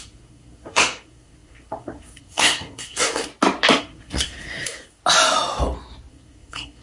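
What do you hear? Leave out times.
Plastic water bottle handled and drunk from: a string of sharp crackles and clicks from the thin plastic.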